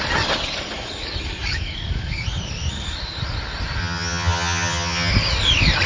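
RC race cars' motors whining on a dirt track, several high tones sliding up and down in pitch as the cars speed up and slow through the turns. Near the end one car's whine drops and then climbs steeply, the loudest moment.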